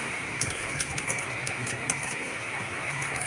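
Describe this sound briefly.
Sesame oil poured from a bottle into an empty aluminium pressure cooker: faint scattered ticks and clicks over a steady low hiss.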